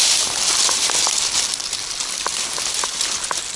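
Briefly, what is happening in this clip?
Grass and reed stems rustling and crackling as hands push through them at the water's edge to grab a hooked tench, with scattered sharp clicks.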